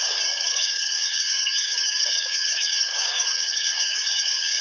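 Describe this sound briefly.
Night chorus of insects and frogs.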